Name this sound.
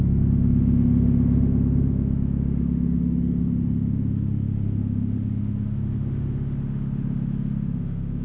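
car engine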